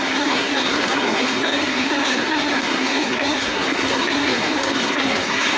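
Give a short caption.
Industrial pillow-pack (flow-wrap) machine running steadily: a continuous mechanical clatter with many small clicks as it wraps and cuts packs.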